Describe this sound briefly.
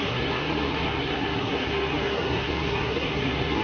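A steady mechanical hum with a constant mid tone.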